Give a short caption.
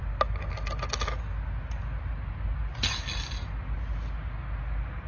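Light metallic clicks and clinks as a wire fish-grilling basket is handled.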